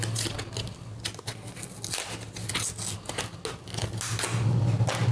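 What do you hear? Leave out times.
Micro SD card packaging being worked open by hand: scattered crinkling, clicking and tearing of plastic and card.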